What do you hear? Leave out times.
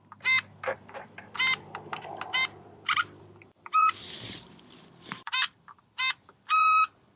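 A Power Probe II circuit tester beeping each time its tip touches a fuse terminal that has power: a long string of short, high beeps, often two in quick succession as both sides of a good fuse are checked.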